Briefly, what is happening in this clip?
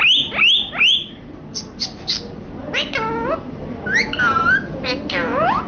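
Pet ring-necked parakeets (Indian ringneck and Alexandrine) calling: a string of harsh calls that swoop in pitch.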